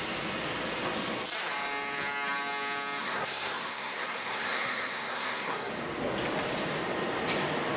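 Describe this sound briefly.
FANUC Arc Mate 100iB welding robot's servo-driven arm moving, over steady machine noise.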